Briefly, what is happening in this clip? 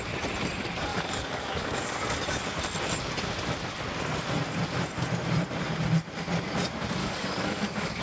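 Wooden roller coaster train running along its track.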